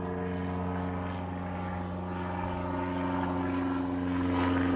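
Low-flying propeller airplane droning overhead, a steady engine drone that grows louder toward the end, like a bomber plane.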